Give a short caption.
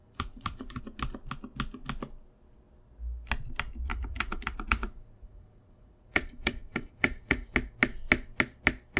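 Mechanical keyboard keys being pressed.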